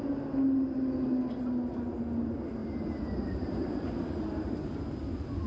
Sound effects > Vehicles
A tram is slowing down speed, closing to a stop yet not fully stopping in the audio. Recorded in Hervanta, Finland, with a Samsung phone.